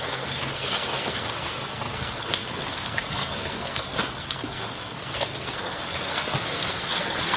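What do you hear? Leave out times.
Small waves lapping and splashing against shoreline boulders, a steady wash of moving water. A faint low hum comes and goes underneath.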